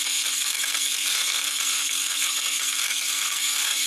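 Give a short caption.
Craftsman wood lathe spinning a wooden spindle blank while a hand-held turning tool cuts into it: a steady hiss of cutting wood over a steady motor hum, with faint irregular ticks.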